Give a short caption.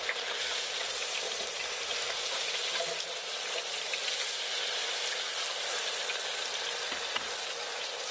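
Hot oil in an electric deep fryer sizzling and crackling steadily around pieces of paper, one of them a wet paper towel, with scattered small pops.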